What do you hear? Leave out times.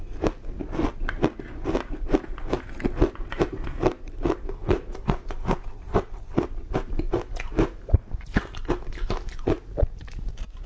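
Shaved ice being bitten and chewed close to a clip-on microphone: dense, rapid crunching.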